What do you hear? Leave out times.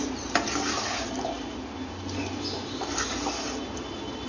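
Wooden spatula scraping and knocking against a non-stick kadai as cooked chickpeas are scooped out into a bowl: a few soft scrapes and clicks.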